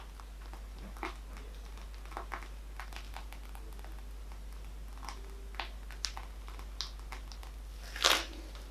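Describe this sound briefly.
Plastic piping bag crinkling in short scattered ticks and clicks as whipped cream is squeezed out onto the cake.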